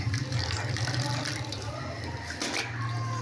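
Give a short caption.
Water sloshing and splashing as a garment is scrubbed and dunked by hand in a metal basin of soapy water.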